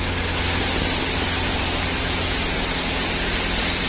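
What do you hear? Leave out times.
Compressed-air paint spray gun hissing as clear coat is sprayed onto car body panels, with short louder spurts now and then over a steady low hum.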